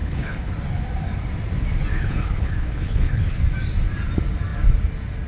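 Outdoor ambience: birds calling faintly in short scattered chirps over a steady low rumble.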